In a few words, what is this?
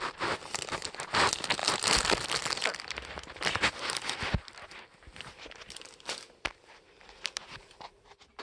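plastic bag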